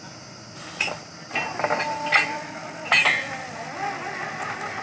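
Several sharp metal clanks with ringing, from steel tools and fittings striking the drill rod and frame of a borewell drilling rig. The clanks begin about a second in and come irregularly, four or five in all.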